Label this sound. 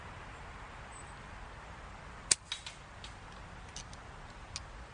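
air rifle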